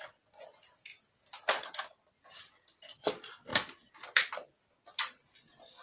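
Irregular sharp plastic clicks and knocks from a Nerf blaster's dart magazine being handled and fiddled with.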